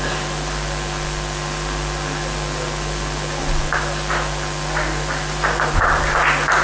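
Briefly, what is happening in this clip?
Steady electrical hum from the hall's sound system.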